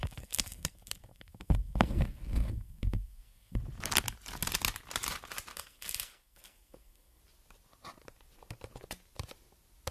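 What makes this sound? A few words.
cellophane wrap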